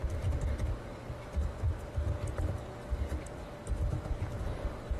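Typing on a computer keyboard: irregular, quiet keystrokes in short runs.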